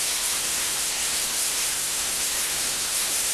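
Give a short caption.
Analog cassette tape hiss, a steady, even hiss that is brightest in the treble, with no change or break.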